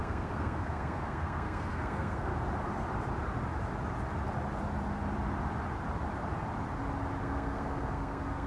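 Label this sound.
ambient noise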